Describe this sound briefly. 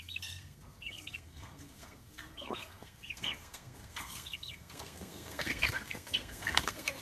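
A flock of young white chickens calling softly: many short high cheeps and clucks scattered throughout.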